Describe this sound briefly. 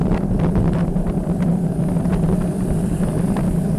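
Wind and road noise on a moving bicycle camera.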